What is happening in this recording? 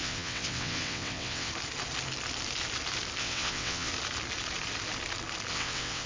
Soundscapes > Urban
Little Fountain
Random recording from 2015, one of my first recordings made with then new Tascam DR-05. Sound of a city fountains in Gdynia with street noises in the background.
splash, fountain, water